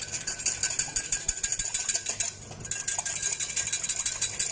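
Hand-pump plunger whisk in a glass jar being worked, its spinning mechanism making a rapid ratcheting clatter, with a brief pause about two and a half seconds in. It is whisking together a salad dressing of olive oil and lemon juice.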